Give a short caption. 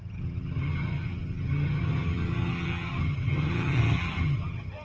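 Polaris RZR side-by-side engine revved in about seven bursts, each rising and falling in pitch.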